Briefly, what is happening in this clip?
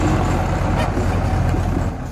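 Mahindra 585 DI tractor's four-cylinder diesel engine working while pulling a fully loaded trolley.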